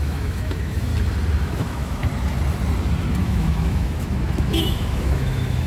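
Low steady rumble of a car heard from inside its cabin, with one brief sharp sound about four and a half seconds in.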